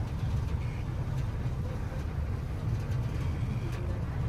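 Tourist river boat's engine running with a steady low rumble.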